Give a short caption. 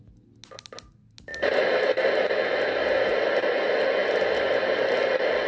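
Zastone D9000 transceiver beeping briefly a few times as a frequency is keyed in.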